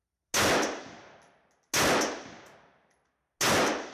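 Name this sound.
rifle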